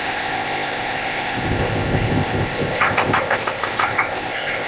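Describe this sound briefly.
Steady engine-like machine drone with several even tones.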